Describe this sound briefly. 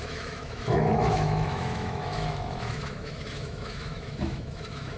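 Hand-milking of a buffalo.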